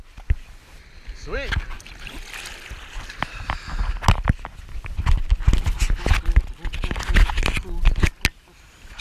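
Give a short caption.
Seawater sloshing and splashing against a surfboard-mounted camera as the board is paddled, with many sharp knocks and a low rumble of water buffeting the microphone.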